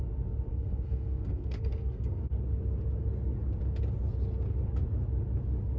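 Steady low rumble of a moving coach bus heard from inside the cabin, with a faint steady hum and a few light clicks.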